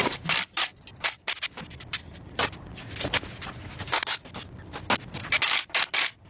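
Irregular metallic clicks, clinks and scrapes of engine parts and hand tools being handled and set down on a steel cart, thickest near the end.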